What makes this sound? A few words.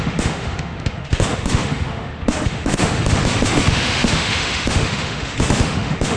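fireworks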